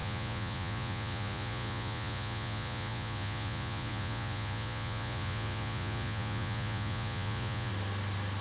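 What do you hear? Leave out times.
Wood-Mizer LT40 portable band sawmill running steadily: a constant low engine hum under an even hiss.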